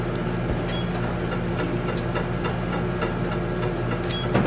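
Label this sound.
stand mixer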